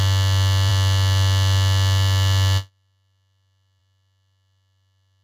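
A loud, steady electric buzz with a strong low hum at its core, lasting about three seconds and cutting off abruptly, leaving a faint low hum.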